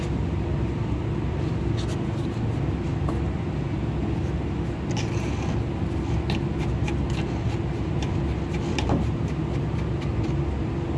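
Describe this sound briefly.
Plastic spoon stirring and scraping a baking soda, ginger juice and strawberry syrup paste in a clear plastic cup.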